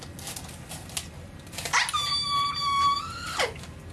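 Gift wrapping paper rustling as a small box is unwrapped, then a woman's high-pitched excited squeal for nearly two seconds, starting about two seconds in, rising at the start and dropping away at the end.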